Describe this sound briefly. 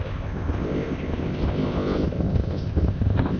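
Wind rumbling over the microphone of a moving Yamaha X-MAX 250 scooter, mixed with its single-cylinder engine and road noise as it rides and gathers speed.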